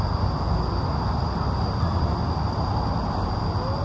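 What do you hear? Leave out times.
Outdoor park ambience: a steady low background rumble with a continuous high-pitched insect drone above it.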